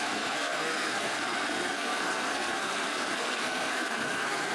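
Water cascades from a pool's sheet-water fountains pouring into the pool: a steady rushing splash that holds even throughout.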